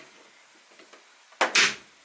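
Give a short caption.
Knocks and clunks of a painted plywood trunk extension being shifted into place against the open rear of a Citroën Dyane.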